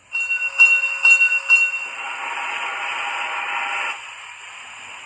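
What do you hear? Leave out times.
Zimo MX645 sound decoder in a Fleischmann P8 steam locomotive model, playing steam sounds through its small speaker.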